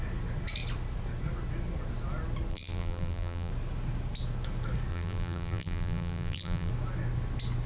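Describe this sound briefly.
Pet parrotlets chirping.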